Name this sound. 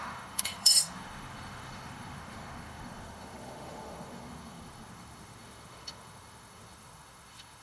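clink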